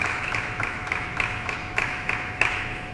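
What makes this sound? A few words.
applause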